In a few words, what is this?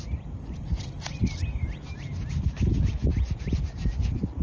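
scraping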